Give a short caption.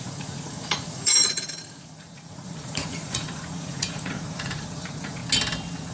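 Dough buns deep-frying in a steel saucepan of hot oil, sizzling, while a metal spoon ladles oil over them, clinking and scraping against the pan.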